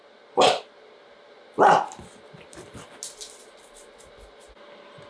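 French bulldog barking twice, the second bark about a second after the first and louder, followed by a few faint knocks.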